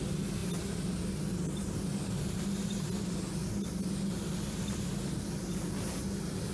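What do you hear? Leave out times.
Automotive paint spray gun spraying.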